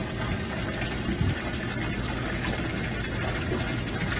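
Steady low mechanical hum, like an engine or motor running, over a faint wash of background noise, with a brief low bump about one and a half seconds in.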